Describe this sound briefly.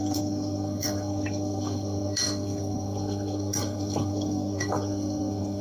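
A metal fork clinks against a glass mixing bowl, and the marinade squelches wetly as raw chicken wings coated in oil and seasoning are turned over.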